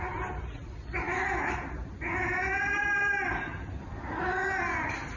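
Tonkinese cat meowing at a kookaburra outside: four drawn-out calls in a row, the third the longest and loudest.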